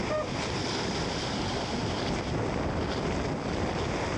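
Steady, loud wind buffeting the microphone over the rush and slap of water along the hull of a small sailboat under sail.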